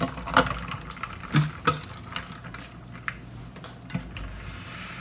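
Kitchen handling sounds: about half a dozen separate sharp clinks and knocks as a metal mixing bowl is settled into a plastic bowl of ice water and an electric hand mixer is picked up.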